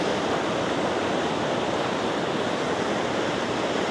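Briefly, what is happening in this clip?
Floodwater rushing steadily.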